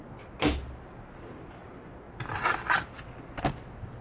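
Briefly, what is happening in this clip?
Pokémon trading cards and their packs being handled: scattered soft rustles and light taps.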